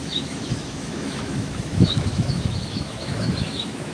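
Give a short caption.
Outdoor lakeside ambience: scattered short, high bird chirps over low, uneven rumbling bursts.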